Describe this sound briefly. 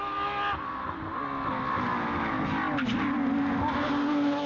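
Porsche 997 GT3 rally car's flat-six engine approaching and passing, its note climbing and falling in steps through the gear changes.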